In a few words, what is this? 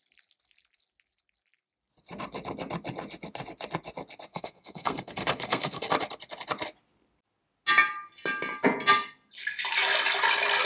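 aerosol spray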